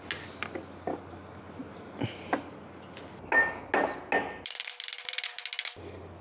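A few light taps, then three sharp hammer blows on a wooden block held against the A/C compressor pulley, tapping it into place, each ringing briefly; a quick run of clicks follows.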